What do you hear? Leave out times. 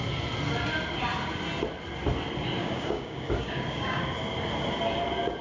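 JR West 227 series electric train pulling out and accelerating away along the platform.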